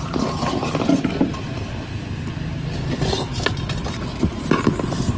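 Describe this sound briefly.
A metal spoon scraping and clinking against a large steel wok as raw pork pieces are turned in marinade.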